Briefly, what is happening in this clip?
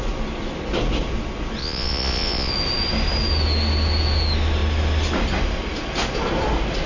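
Diesel railcar running along a single-track line, heard from the cab: a steady low engine and rolling rumble.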